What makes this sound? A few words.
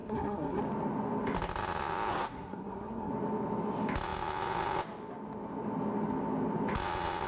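welder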